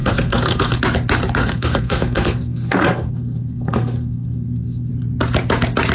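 A deck of oracle cards being shuffled by hand: rapid clicks of cards slapping together, several a second. The shuffling pauses about two and a half seconds in and resumes near the end.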